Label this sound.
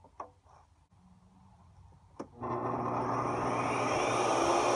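table saw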